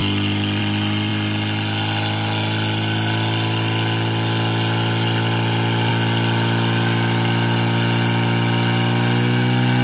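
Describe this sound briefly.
Portable fire pump engine running hard and steady while pumping water out through the hose lines to the nozzles.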